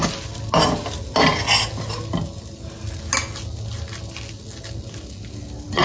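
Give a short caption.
Metal spoon scraping and knocking against a non-stick wok and a serving bowl as thick carrot halwa is spooned from pan to bowl.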